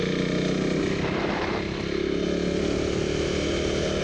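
KTM Duke 390's single-cylinder engine running under way, a steady engine note with a slight change in pitch about two seconds in.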